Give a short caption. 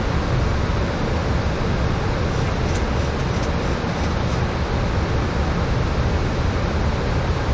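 Flight-deck noise of a Boeing 737-800 in flight: a constant rush of air with a low rumble beneath it.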